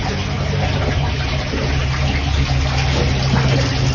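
Steady, low-level running-water noise with a faint, even low hum underneath.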